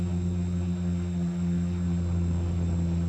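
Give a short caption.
F450 quadcopter's four electric motors and propellers whining steadily, heard through its onboard camera.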